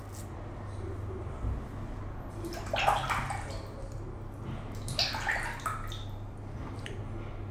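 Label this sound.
sink water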